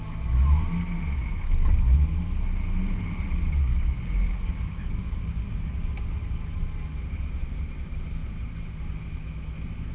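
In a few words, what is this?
car engine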